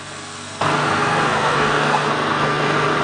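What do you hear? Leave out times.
CNC plasma cutter cutting steel plate: a loud steady hiss of the plasma arc and its air jet.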